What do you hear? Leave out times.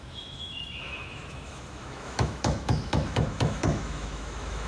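Rubber mallet tapping a rubber edge-guard strip onto a car door's edge.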